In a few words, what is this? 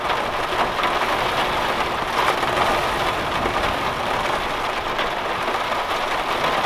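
rain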